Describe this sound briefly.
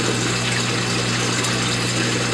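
Saltwater aquarium's filtration running: water steadily trickling and splashing over a constant low pump hum.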